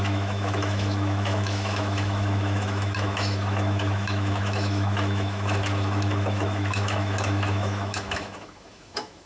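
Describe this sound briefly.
Bosch VarioPerfect WAQ283S0 front-loading washing machine turning its drum: a steady motor hum with light ticks and clicks as the wet load tumbles.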